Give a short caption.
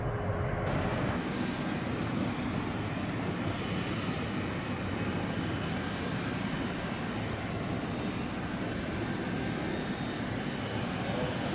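Airbus A380 with four Rolls-Royce Trent 900 engines on final approach.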